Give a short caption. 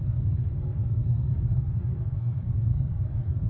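Steady low rumble of wind buffeting an outdoor microphone.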